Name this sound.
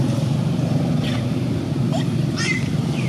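macaque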